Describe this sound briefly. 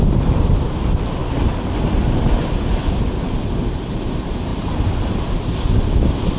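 Pacific surf washing over and around black volcanic shoreline rocks: a steady rush of foaming water.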